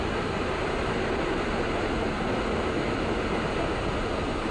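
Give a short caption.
R32 subway car running along the track underground, a steady loud rumble of wheels and running gear. Two brief high-pitched bursts come through.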